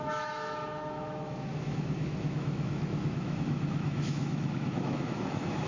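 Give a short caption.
Long-distance passenger train passing through the station at speed.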